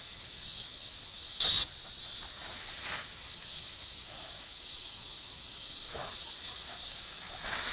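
Steady high-pitched chirring of insects in tall grass. A short rustle of grass against the dog's chest-mounted camera comes about one and a half seconds in, and a few faint rustles follow.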